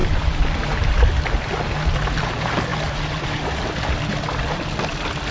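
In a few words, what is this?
fountain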